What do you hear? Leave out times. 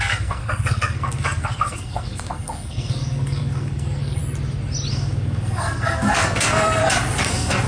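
A low rumble throughout.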